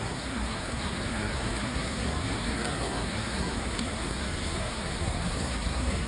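Steady rain falling on garden foliage, an even hiss with a low rumble underneath.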